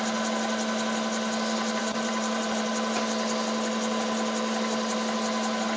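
Bridgeport-style milling machine running with a 5 mm carbide end mill in the spindle: a steady hum that holds one pitch.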